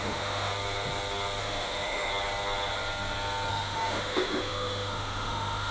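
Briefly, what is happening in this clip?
Corded electric hair clippers buzzing steadily as they trim short hair, with occasional light clicks.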